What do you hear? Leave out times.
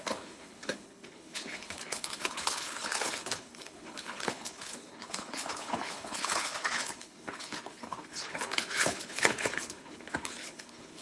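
Crinkling and tearing of trading-card pack wrappers and packaging being handled, with many sharp clicks and taps scattered through it.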